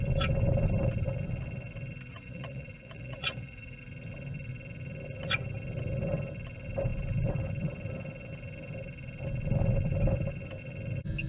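Wind buffeting the rocket's onboard camera during its descent under parachute: uneven low rumbling gusts that swell and fade, with a few sharp clicks or taps and faint steady tones underneath.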